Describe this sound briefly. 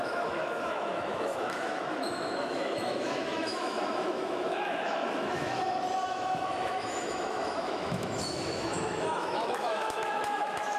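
Indoor futsal play echoing in a large sports hall: the ball thudding off feet and the floor, shoes squeaking on the court, and players' voices calling out.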